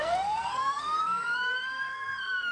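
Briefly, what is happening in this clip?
Emergency vehicle sirens from fire trucks and an ambulance.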